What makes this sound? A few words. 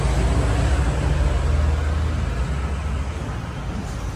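vehicle engine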